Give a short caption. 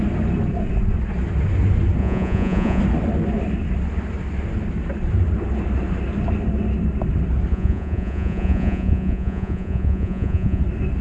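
Fishing boat's engine running steadily with a low, even hum, and a few faint clicks.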